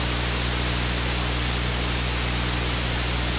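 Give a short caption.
Steady static hiss with a low electrical hum underneath, unchanging throughout; no kitchen sounds stand out.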